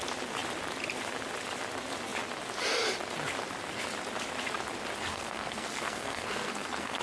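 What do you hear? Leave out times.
Rain falling on wet concrete pavement: a steady hiss with scattered sharp drip ticks.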